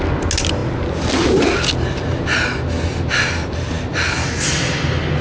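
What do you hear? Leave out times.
A woman breathing hard in short, quick breaths.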